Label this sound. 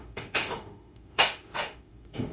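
dishes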